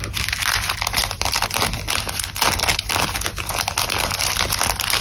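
Sheets of tissue paper rustling and crinkling as they are handled and unfolded, in quick irregular crackles, the sharpest about two and a half seconds in.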